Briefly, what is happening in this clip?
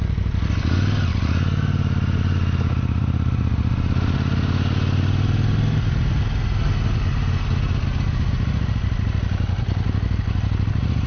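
KTM 790 Duke's parallel-twin engine running as the bike rides at low street speed, its low note shifting in pitch a few times with throttle and gear changes.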